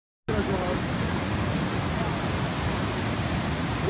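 Torrent of muddy floodwater rushing past, a loud, steady rush of water that starts about half a second in, with faint voices under it.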